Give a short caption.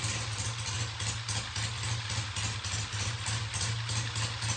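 A 1966 Triumph motorcycle's parallel-twin engine, just started on freshly cleaned plugs, idling with an even, rapid beat.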